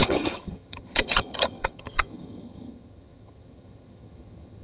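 .22LR bolt-action rifle fired once, a sharp crack with a short tail. About a second later come five quick metallic clicks as the bolt is worked for the next round.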